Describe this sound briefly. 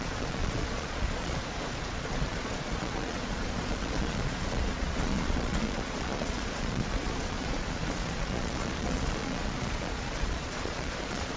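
Steady, heavy rain falling.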